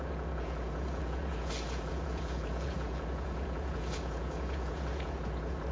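Steady low hum of an idling engine, unchanging throughout. Over it come a couple of brief wet splashes as elephant calves wallow in the mud, about one and a half seconds in and again past the middle.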